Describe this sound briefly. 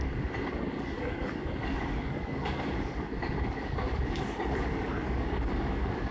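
R46 subway train approaching on the elevated tracks.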